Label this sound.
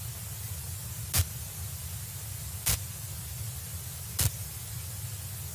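click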